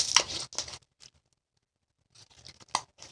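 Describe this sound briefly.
Slime being squeezed and worked in the hands close to the microphone: irregular runs of small squelches and pops, in two spells with a short pause between them.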